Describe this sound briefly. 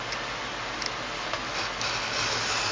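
Craft knife blade cutting through two stacked sheets of Bristol board: a faint, scratchy scoring sound over a steady low hum.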